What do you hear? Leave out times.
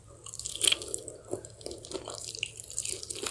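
A person biting and chewing crispy fried chicken, with irregular crackling crunches of the coated skin and wet chewing throughout.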